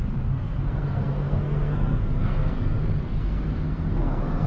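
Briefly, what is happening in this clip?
Steady low engine and road rumble of a vehicle driving slowly through city traffic.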